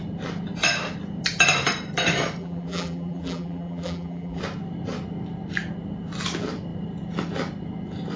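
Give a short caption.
Metal spoon and fork clinking and scraping on a plate while eating, with chewing, over a steady low hum.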